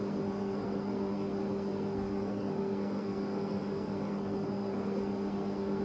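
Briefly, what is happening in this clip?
Steady room hum with two low tones, a faint high whine and a light hiss; no other sound stands out.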